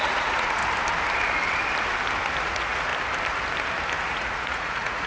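Large audience applauding, the clapping slowly fading.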